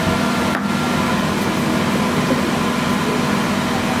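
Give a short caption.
Steady mechanical hum of a machine, with a few faint clicks scattered through it.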